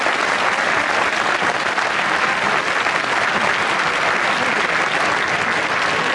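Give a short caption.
Baseball crowd applauding steadily after a base hit.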